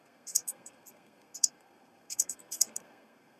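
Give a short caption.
Keys of a Battop folding Bluetooth keyboard being typed on: faint, short key clicks that come irregularly in quick clusters.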